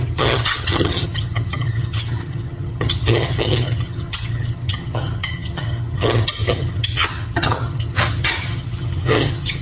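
Close-miked eating of spicy braised bighead carp head: chewing and mouth sounds, with wooden chopsticks clicking against the bowl, in quick irregular clicks over a steady low hum.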